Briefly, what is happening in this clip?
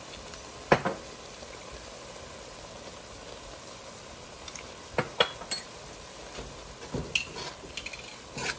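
Light clicks and clinks of utensils against a metal pan of stew.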